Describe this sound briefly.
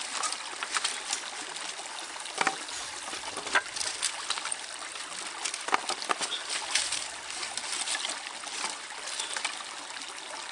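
A small stream trickling steadily over rocks, with scattered light clicks and knocks of dry wooden sticks being handled and laid for a fire.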